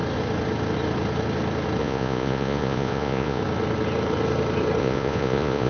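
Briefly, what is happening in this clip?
A steady engine hum, as of an idling motor, over street background noise.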